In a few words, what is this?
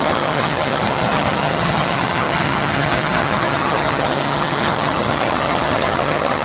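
sea waves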